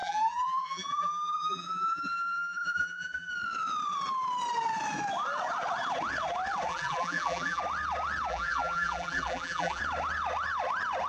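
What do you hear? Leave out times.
Fire service vehicle sirens sounding over a low engine hum.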